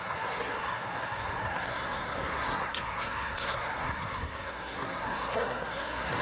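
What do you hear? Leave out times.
Skateboard wheels rolling on a concrete channel floor, a steady rumble that slowly grows louder as the board approaches.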